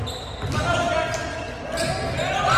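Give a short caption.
A basketball dribbled and bounced on a hardwood gym floor during play, with repeated thuds all through, over the chatter of a crowd of spectators in a large, echoing gym.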